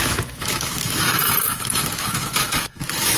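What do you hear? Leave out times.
A black plastic bag crinkling as it is unwrapped.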